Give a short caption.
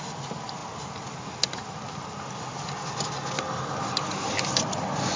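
Steady low background hum with a few faint, light clicks and rustles as hands handle the steering shaft and pedal bracket under the dashboard.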